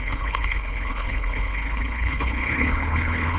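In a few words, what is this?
dirt bike engine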